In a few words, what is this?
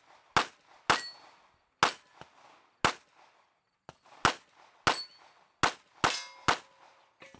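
gunshots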